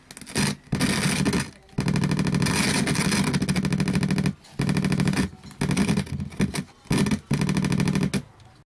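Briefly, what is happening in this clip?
Loud mains buzz from a home theater amplifier's speaker, cutting in and out abruptly several times as an audio plug is pushed into the amplifier's input jack and makes and breaks contact.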